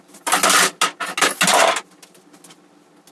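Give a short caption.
Irregular plastic and metal clicks, knocks, rattles and a few louder scrapes as an Insignia 50-inch LED TV is taken apart and its LCD glass panel handled and lifted off, over a faint steady hum.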